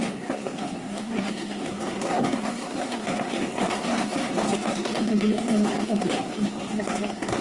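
Metal wire whisk beating thick khaman dhokla batter in a bowl, with quick, irregular clicks as the wires knock against the bowl's sides. The Eno fruit salt and lemon juice have just been added, and this is the final mix before steaming.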